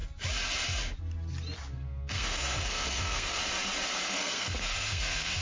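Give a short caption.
Electric drive motor and gearbox of a 1/12-scale RC car whirring as the throttle is applied, wheels spinning freely in the air. The whir comes in several sudden on-off bursts.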